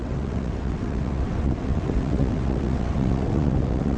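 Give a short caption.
Wind buffeting the camera microphone on the open deck of a ferry underway: a steady, dense low noise with no distinct events.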